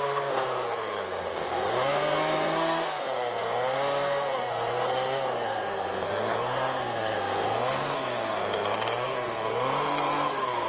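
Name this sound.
chainsaw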